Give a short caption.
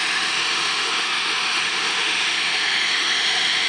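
Small homemade mechanism, a ball-bearing wheel working syringe pistons through wire rods, running fast: a steady, even mechanical rattle and whir that does not change.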